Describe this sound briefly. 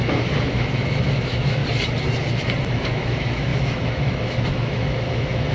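Steady low hum of bakery kitchen machinery, with a few faint light knocks and rubs as a chocolate sponge cake layer is handled on a foil cake board.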